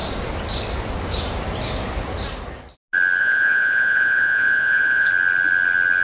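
Night crickets: a steady high trill with a fainter chirping above it, about four chirps a second. It starts after a brief silence about two and a half seconds in, before which there is only faint hiss.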